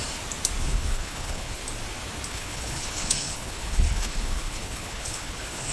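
A few scattered clicks from a computer keyboard and mouse as a captcha answer is typed and submitted. The sharpest come about two-thirds of a second in and just after three seconds in.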